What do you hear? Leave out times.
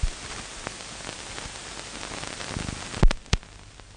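Empty soundtrack of a silent film transfer.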